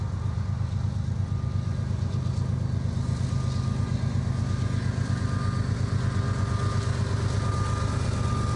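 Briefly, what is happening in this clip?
A CSX freight train passing close, led by GE ES40DC and CM44AH diesel locomotives whose engines run loud and deep.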